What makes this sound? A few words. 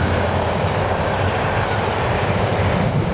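freight train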